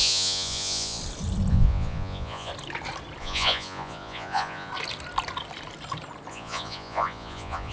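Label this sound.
water tap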